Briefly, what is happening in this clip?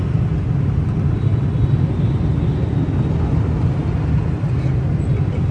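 Steady low rumble of street traffic.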